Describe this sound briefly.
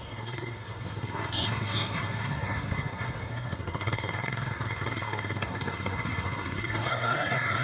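A convoy of buses and cars passing close by with engines running, sounding sirens that glide slowly up and down and fast warbling horns.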